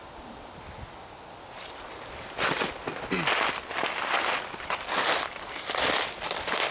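Footsteps through thin snow over dry leaf litter: about six steps, starting about two seconds in.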